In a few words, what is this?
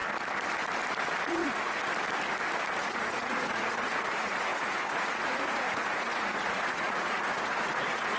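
applause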